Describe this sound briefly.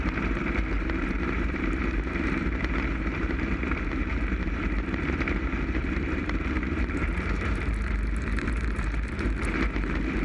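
Snowmobile engine running steadily at speed, heard close up from on board.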